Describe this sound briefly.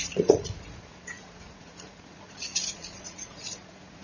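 Small scissors snipping off excess ribbon: faint, short, crisp snips at irregular intervals.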